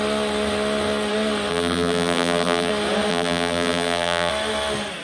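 Two-stroke chainsaw revved up and held at a steady high full-throttle pitch, being warmed up before a timbersports heat; the throttle is let off about five seconds in and the revs fall away.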